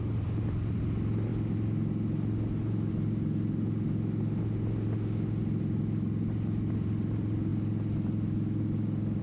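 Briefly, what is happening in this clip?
Cruiser motorcycle engine running steadily at road speed, a continuous low drone over wind and road noise.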